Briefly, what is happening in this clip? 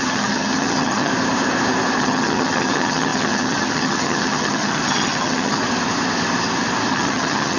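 24-inch stone flour mill (atta chakki) driven by a 10 hp electric motor, running with a steady mechanical drone and hum. It gets somewhat louder.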